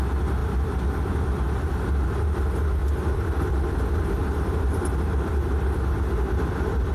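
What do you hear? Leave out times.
The Pratt & Whitney Canada PW150A turboprop engines and propellers of a De Havilland Canada Dash 8-400 running with a steady low drone, heard inside the cabin as the aircraft taxis.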